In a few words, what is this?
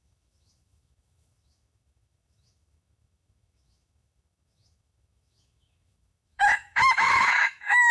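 rooster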